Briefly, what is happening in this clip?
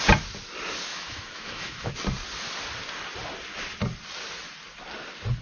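Heifers and calves moving about, with scattered knocks and thumps over a steady hiss.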